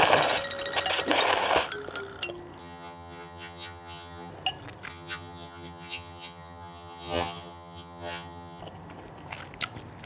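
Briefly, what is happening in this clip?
A person eating udon noodles close to the microphone.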